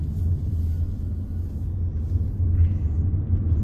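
Steady low rumble of a car's engine and tyre noise, heard from inside the cabin while driving.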